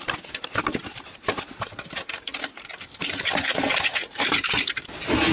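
Light clicks and rustling as a rim tape is pressed into a bicycle wheel's rim, then, about five seconds in, a louder scraping and rattling as the spoked wheel is lifted and turned on the workbench.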